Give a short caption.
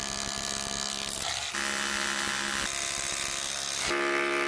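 DeWalt DCH263 cordless SDS-plus rotary hammer in hammer-only mode, its chisel bit pounding an old reinforced concrete slab. A steady, rapid hammering with a humming pitch that shifts abruptly several times.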